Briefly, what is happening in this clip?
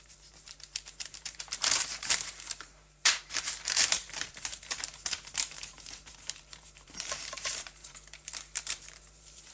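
Butcher paper crinkling and rustling.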